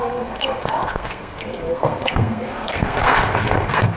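A person biting and chewing food, heard as a run of short, irregular clicks.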